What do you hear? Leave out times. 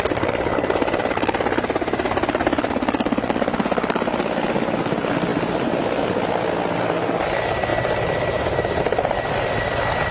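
Mi-8 helicopter landing close by: main rotor and twin turboshaft engines running loud and steady, with a high, even turbine whine over the rotor noise.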